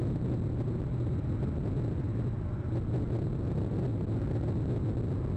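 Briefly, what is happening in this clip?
Steady, loud rushing of wind on an outdoor nest-camera microphone, heaviest in the low range.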